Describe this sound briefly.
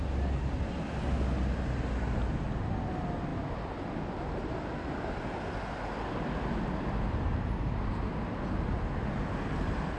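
Steady city road traffic noise with a heavy low rumble.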